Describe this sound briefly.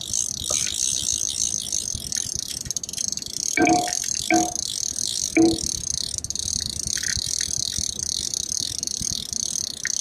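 Spinning reel ticking steadily and fast under the pull of a hooked sturgeon.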